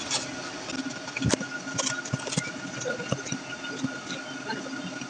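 Water in a Sanken water dispenser's hot tank sounding like it is boiling, with irregular small pops and ticks, as the newly replaced tank heater heats it: the sign that the heater is working again.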